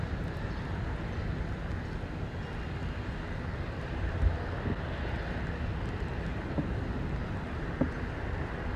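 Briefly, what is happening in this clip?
Airbus A350's Rolls-Royce Trent XWB turbofans giving a steady jet roar as the airliner climbs away after takeoff.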